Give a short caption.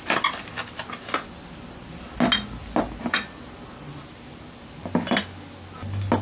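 Frosted glass halogen light bulbs and their cardboard boxes being handled and set down on a hard tabletop: scattered sharp clicks, knocks and glassy clinks.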